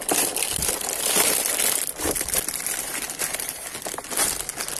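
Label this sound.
plastic bag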